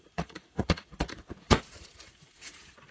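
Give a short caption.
A brass tool clicking and scraping on the steel butt plate and screws of a Carcano rifle stock.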